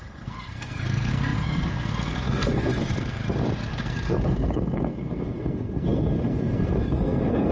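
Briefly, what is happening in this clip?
Motor scooter riding along a town street, its engine and road noise steady throughout.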